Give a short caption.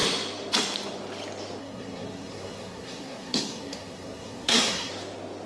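About eight sharp knocks at uneven intervals, each with a short echo, from work on a giant bluefin tuna on a wooden cutting board. A steady low hum runs beneath.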